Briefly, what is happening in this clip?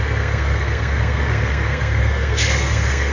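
Heavy trucks' diesel engines rumbling steadily.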